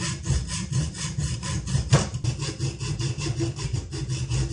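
Hacksaw cutting into an aluminium bicycle wheel hub flange clamped in a vise: quick, even back-and-forth strokes, metal blade rasping through soft metal.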